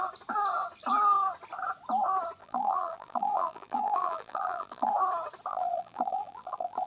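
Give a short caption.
White-breasted waterhen calling: a fast run of short notes.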